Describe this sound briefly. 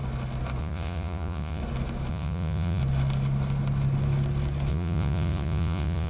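Arc welding on a large steel pipe: a steady crackling hiss from the arc.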